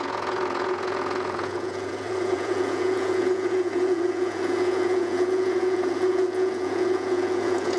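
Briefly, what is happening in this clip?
Lathe running steadily.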